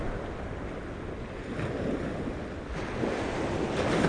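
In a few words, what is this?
waves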